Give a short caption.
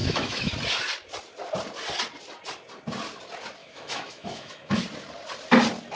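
Steel finishing trowel spreading and scraping joint compound over drywall joints: a run of irregular scraping strokes of the blade against the board.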